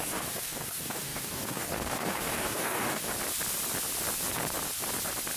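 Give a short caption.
Wind-driven waves breaking and washing in a strong wind, surging again and again, with wind buffeting the microphone.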